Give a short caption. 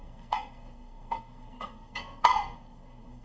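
Bowls clinking against one another as they are put away: about ten sharp clinks with a short ring, irregularly spaced.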